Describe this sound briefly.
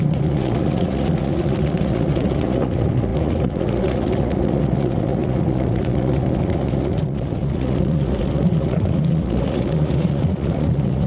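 Car's engine and tyres on a wet road, heard from inside the cabin as a steady low drone, with scattered raindrops ticking on the windscreen.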